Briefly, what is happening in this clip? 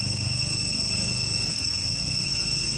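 A steady, high insect drone.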